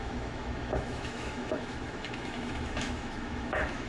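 Hand-held citrus press squeezing a lime half: a few short clicks and knocks, the sharpest near the end, over a quiet steady background.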